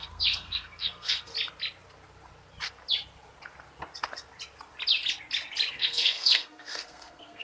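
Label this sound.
bird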